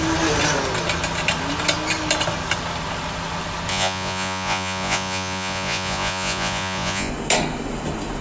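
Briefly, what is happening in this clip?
Small metal clicks, taps and light clatter of a spanner and fan motor parts being handled on a table fan's grille.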